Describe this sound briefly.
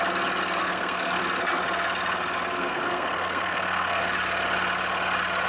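Scroll saw running, its reciprocating blade cutting through a wooden CO2 dragster blank in a steady mechanical buzz.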